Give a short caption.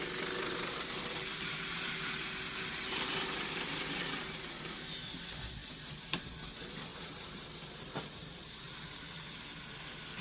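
Motorised LEGO Mindstorms loom running through its weaving cycle.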